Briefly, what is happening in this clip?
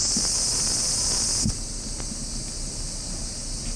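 A steady, high-pitched insect chorus, its level stepping up and down with short clicks at each cut.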